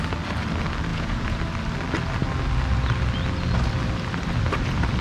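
Steady rain falling, with scattered sharp ticks of single drops.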